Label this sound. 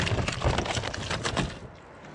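kayak knocking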